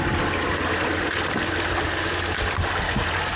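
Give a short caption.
Shallow creek water trickling, over a low steady rumble, with a few scattered sharp clicks.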